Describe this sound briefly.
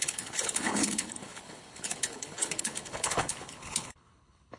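Ratchet tie-down straps being worked to secure a load on a trailer: scattered clanks and rattles of the strap hardware.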